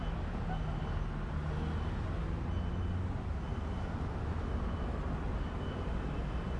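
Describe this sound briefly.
City street ambience: steady road traffic noise with a deep low rumble.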